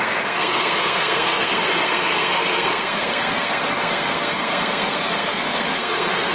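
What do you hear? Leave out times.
Bee vacuum's motor running steadily as its hose sucks bees off the comb.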